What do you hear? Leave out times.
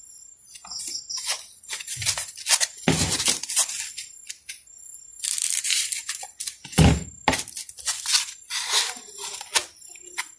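Pieces of white packing foam being handled and pressed into a cardboard box: scratchy rustling and scraping of foam against cardboard, broken by several knocks.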